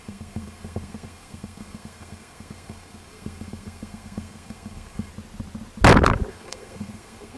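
A band speargun firing underwater: one loud, sharp crack as the rubber bands release and drive the shaft, about five and a half seconds in, followed by a short click. Faint low water rumble before and after.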